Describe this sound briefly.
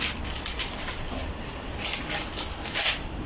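Thin paper pages of a Bible being leafed through: a string of soft, brief rustles.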